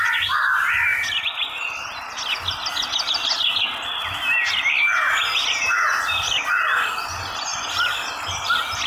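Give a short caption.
Small birds chirping and twittering continuously, many short overlapping calls, over a faint steady background hum.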